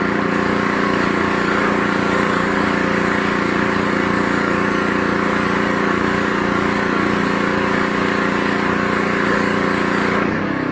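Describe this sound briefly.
Gas-engine pressure washer running steadily with the hiss of the spray from the wand.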